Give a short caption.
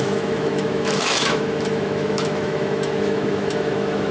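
Steady hum of a preheated combination microwave-convection oven running.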